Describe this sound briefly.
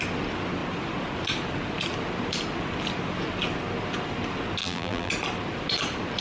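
A person chewing soft food close to the microphone.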